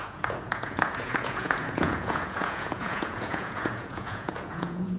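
Audience applauding, a dense patter of claps that dies away after about four seconds.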